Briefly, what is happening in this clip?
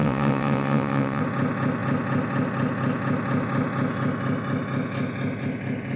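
RC model Scania T530 truck's sound module playing a diesel truck engine through its small speaker.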